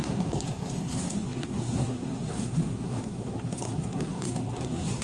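Hands handling a shrink-wrapped laptop box: faint scattered rustles and light taps on the cardboard and plastic wrap as it is worked open one-handed.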